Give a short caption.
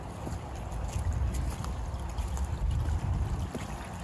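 A small woodland stream trickling, with footsteps on a muddy path.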